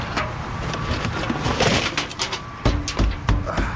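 Trash being rummaged through by a gloved hand: plastic bottles and bags crinkling and rustling, loudest about one and a half seconds in, then several sharp knocks and dull thumps in quick succession about two and a half seconds in.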